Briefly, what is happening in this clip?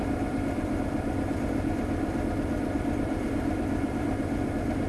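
A small autonomous street sweeper's sweeping machinery running with a steady mechanical hum as it moves along at walking pace with its side brushes down on the road.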